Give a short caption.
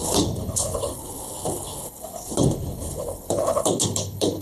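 Hornbill fluttering against a glass window, its wings and bill striking the pane in irregular knocks, with short low calls in between.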